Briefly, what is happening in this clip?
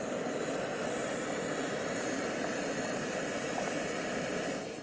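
Coleman 533 pressurised liquid-fuel stove burning with a steady rushing hiss under a saucepan.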